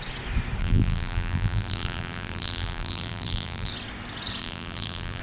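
Outdoor summer ambience: a steady high insect drone with a bird chirping over and over. There is a brief low rumble about half a second in.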